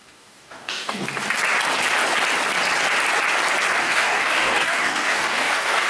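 Audience applause: after about a second of near quiet, clapping breaks out all at once and carries on steadily and densely.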